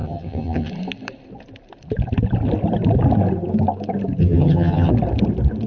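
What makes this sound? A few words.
scuba bubbles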